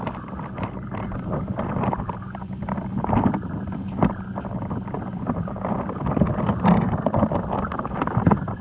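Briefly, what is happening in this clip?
Aquarium noise: a steady low hum under a wash of water sound, with many small clicks and knocks scattered throughout.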